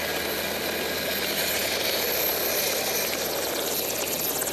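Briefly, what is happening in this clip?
Black Hawk helicopter running close by on the ground, its rotor and turbine noise loud and steady with a faint high whine, while the rotor wash blows across the microphone.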